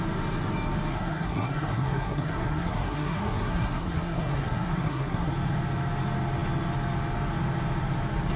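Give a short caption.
Volvo 4400 wheel loader's diesel engine running steadily, heard from inside the cab, as the loader pushes snow with its 12-foot blade.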